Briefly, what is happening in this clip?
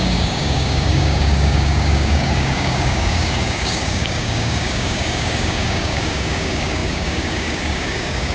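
Street traffic: cars and vans idling and passing on a wet road, a steady mix of engine rumble and tyre hiss.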